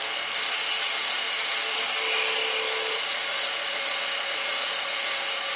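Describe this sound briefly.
Mini lathe running and turning a metal shaft with an insert cutting tool.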